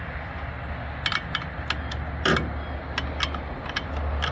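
Small sharp clicks and ticks of plastic and metal parts as a chainsaw is handled and worked on by hand, with a stronger knock about two and a half seconds in.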